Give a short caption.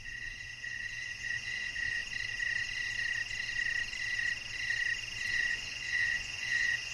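Summer chorus of calling insects.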